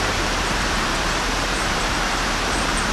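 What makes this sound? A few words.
waterfall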